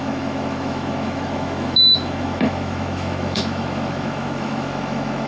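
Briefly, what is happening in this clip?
F40C4TMP 12-volt portable refrigerator running with a steady hum while buttons on its control panel are pressed.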